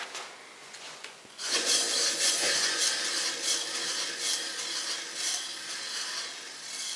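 Homemade disc sander's electric lawn-mower motor switched on about one and a half seconds in, spinning the sanding disc and a propeller cooling fan on its rear shaft with a loud rushing hiss. The sound fades gradually as the motor winds down near the end.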